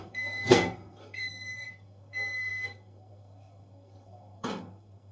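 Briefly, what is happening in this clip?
Microwave oven finishing its cycle as the timer reaches zero: the running hum stops.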